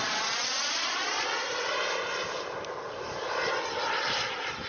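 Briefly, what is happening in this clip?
Kingtech K140 model turbine of an F1 Fortune RC jet running as the jet flies around overhead. Its sound swells and fades with each pass.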